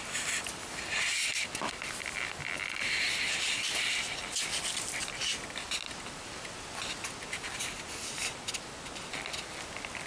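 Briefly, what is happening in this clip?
Kittens scrambling and wrestling in a cardboard box: irregular scratchy rustling and clicking of claws and paws on cardboard and blankets, busiest early on.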